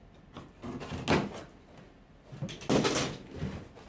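Cardboard shipping box being handled and tipped over: cardboard scraping and knocking, with two loud sharp knocks about a second in and about three seconds in, and lighter clicks between.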